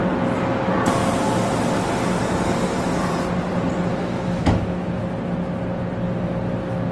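Subway train standing at a platform with a steady electrical hum. Its sliding doors close with a hiss of air, and a single sharp thump follows a little under four and a half seconds in.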